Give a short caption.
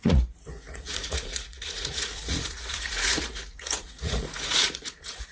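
Close-miked chewing and biting of a grilled shawarma wrap: irregular wet mouth noises and soft crunches, with the odd rustle of the paper wrapper.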